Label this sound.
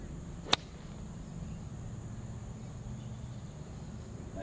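golf club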